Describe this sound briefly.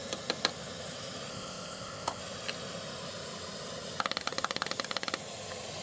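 Steady whirring hiss of a toy cooker's steam effect running.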